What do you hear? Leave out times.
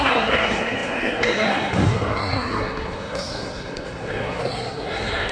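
Court sound of an indoor basketball game: a ball bouncing on the hardwood floor and faint, echoing voices of players and spectators in the hall.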